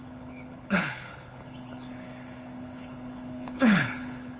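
A man grunting with effort as he curls a dumbbell: two short, strained exhales about three seconds apart, each falling in pitch. A steady low hum runs underneath.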